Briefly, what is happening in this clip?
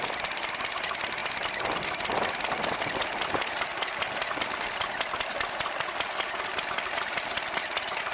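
Small single-cylinder vintage stationary engine running steadily with a fast, even knocking beat, driving belts to model workshop machinery.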